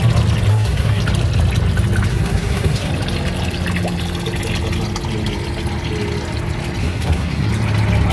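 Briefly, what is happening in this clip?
Water running and bubbling steadily in a fish tank, with a faint steady hum underneath.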